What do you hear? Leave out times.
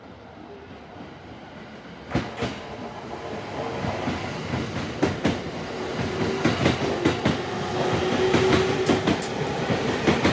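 A JR suburban electric train in green-and-orange Shonan livery running past along the platform track and on away.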